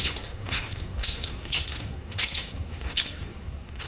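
Small glass hand-pump plant mister spraying water onto the leaves of a potted plant: a series of short hissing squirts, about two a second with brief pauses between.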